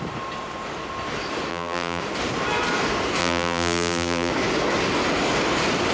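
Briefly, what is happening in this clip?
New York City Subway R188 train on the 7 line pulling out of an elevated station, its wheels clacking over the rail joints and a steady high whine coming and going as it moves off.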